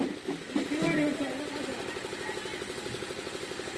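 Hand-held frame drums played in a fast, even roll, the strikes too quick to count, taking over after a brief bit of voice at the start.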